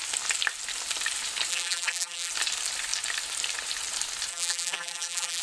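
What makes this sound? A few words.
frying steak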